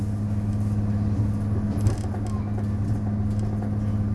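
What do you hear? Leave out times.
Taiwan Railways DR3000 diesel multiple unit running at speed, heard on board: a loud, steady low drone from its diesel engine, with a few short sharp noises now and then.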